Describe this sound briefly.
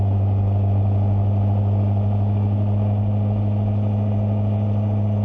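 Engine running steadily at constant revs.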